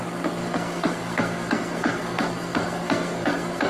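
Rubber mallet lightly tapping a steel wrench, even strikes about three a second, tightening the 36 mm column nut of a mini-mill without knocking it out of tram. A steady low hum runs underneath.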